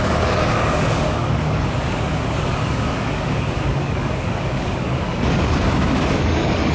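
Steady city street traffic noise, road vehicles running with a low rumble. The sound steps up abruptly about five seconds in.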